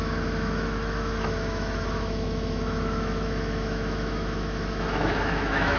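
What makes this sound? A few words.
excavator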